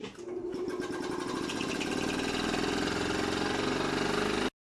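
Electric tank-mounted piston air compressor starting up about a quarter-second in and running steadily with a fast even chugging, building pressure in the tank. It cuts off suddenly near the end.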